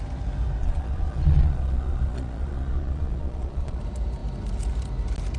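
Steady low rumble inside a car cabin, swelling briefly about a second in, with faint clicks of someone chewing a gummy candy.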